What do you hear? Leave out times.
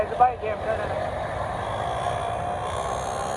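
Several small motorcycles running along the road as their riders pull wheelies.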